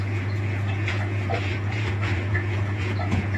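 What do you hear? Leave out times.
Hands pressing and patting pizza dough out on a pizza stone, with faint irregular ticks and a few soft knocks.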